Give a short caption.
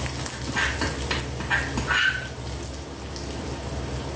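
Garlic paste and mustard seeds sizzling in hot ghee in a small frying pan.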